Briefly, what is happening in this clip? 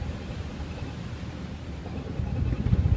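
Low rumble of a small coastal cargo ship's machinery and the water churning against its hull as it manoeuvres alongside a quay.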